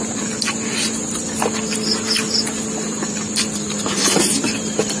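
Soft, scattered clicks of close-up chewing and of fingers gathering rice on a banana leaf, as rice and cooked silkworm pupae are eaten by hand. A steady faint high whine and a low hum run underneath.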